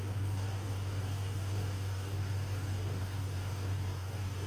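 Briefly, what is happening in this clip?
A 2002 Chevrolet Silverado's 5.3-litre Vortec V8 idling steadily while it warms up after a cold start, heard close over the open engine bay.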